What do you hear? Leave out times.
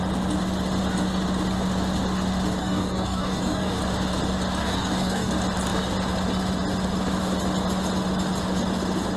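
Diesel-electric locomotives, a Class 56 coupled to a Class 33, standing with their engines idling: a steady engine drone.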